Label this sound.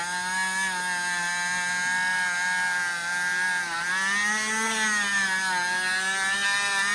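rotary tool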